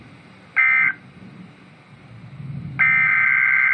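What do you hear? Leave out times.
NOAA Weather Radio Emergency Alert System tones from weather radio receivers.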